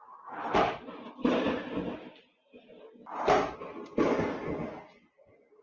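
A car crashing into a kerb and planter: loud bangs with scraping and rattling. Two heavy hits come about half a second in and two more near three and a half seconds in, then the noise fades away.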